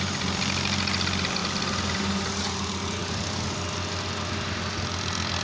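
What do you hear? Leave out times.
Diesel engines of a farm tractor and an excavator running steadily.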